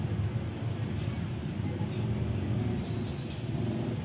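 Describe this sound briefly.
Busy street traffic of small motor scooters passing close by, a steady low engine rumble.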